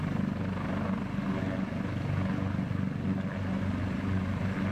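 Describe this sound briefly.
AgustaWestland AW189 search-and-rescue helicopter's rotors and twin turbine engines running loudly, with a steady low rotor thrum and rapid blade chop, as it comes down low over grass and lands.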